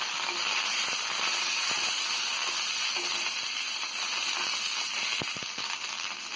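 Dried red chillies, garlic and curry leaves sizzling and crackling in hot coconut oil in a small pan as they are stirred with a spoon. A single sharp tap about five seconds in.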